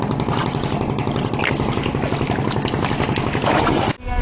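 A small engine running steadily with a fast, even pulse of about ten beats a second; it cuts off abruptly near the end.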